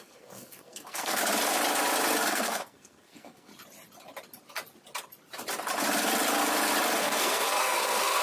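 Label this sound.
sewing machine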